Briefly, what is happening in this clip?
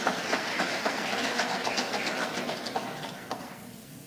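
Congregation applauding after a piano piece.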